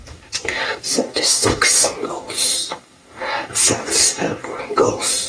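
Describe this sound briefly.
A man whispering softly and close to the microphone in short phrases with pauses between them, with a few light taps or scratches in between.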